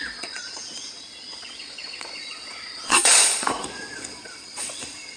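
A single air rifle shot: one sharp crack about two and a half seconds in, followed shortly by a fainter click. Faint bird chirps and a steady high insect hum sit behind it.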